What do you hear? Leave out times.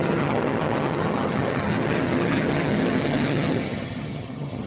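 Small waves breaking and washing up a sandy beach.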